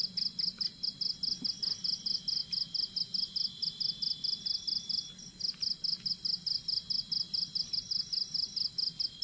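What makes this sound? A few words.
insect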